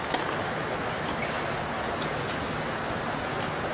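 A single sharp crack of a tennis racket striking the ball on a serve, about a third of a second in, over steady background noise from the stands.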